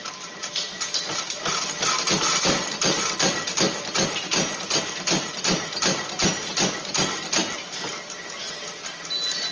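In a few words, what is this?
power hammer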